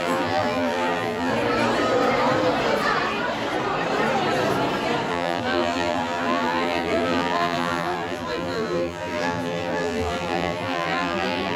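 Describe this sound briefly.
Crowd chatter: many people talking at once, overlapping voices with no single speaker standing out, at a steady level.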